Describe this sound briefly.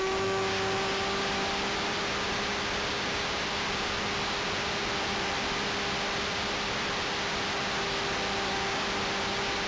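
Electric motor and propeller of an RC high-wing model plane, heard from on board. It runs at a steady high whine under loud wind rush.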